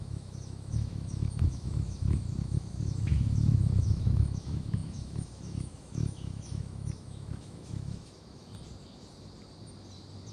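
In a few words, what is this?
hummingbird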